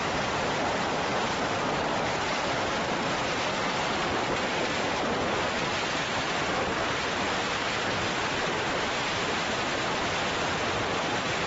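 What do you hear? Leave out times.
A long string of firecrackers going off in a dense, unbroken crackle, very loud.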